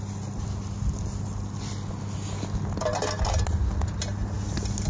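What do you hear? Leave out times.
Stew simmering in a metal mess tin over an open wood fire: scattered small pops and crackles over a steady low hum and a high hiss.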